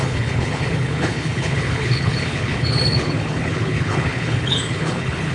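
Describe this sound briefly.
LG Inverter Direct Drive front-load washing machine running a wash, its drum tumbling water and suds with a low, rhythmic hum.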